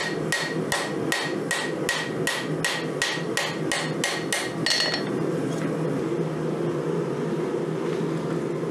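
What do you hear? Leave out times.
Hand hammer forging a red-hot 5160 steel knife blade on an anvil.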